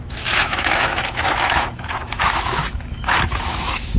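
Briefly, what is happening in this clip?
Pink butcher paper rustling and crinkling in irregular bursts as it is folded and tucked tightly around a rack of ribs by gloved hands.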